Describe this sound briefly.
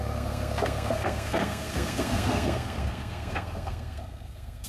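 Heavy diesel earthmoving machinery running steadily with a low drone.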